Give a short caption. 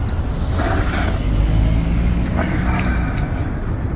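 People slurping ramen noodles.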